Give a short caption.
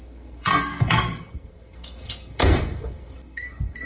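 Several knocks and thuds as food goes into a built-in microwave oven.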